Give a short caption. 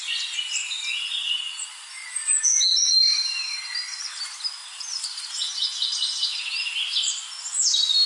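Songbirds singing.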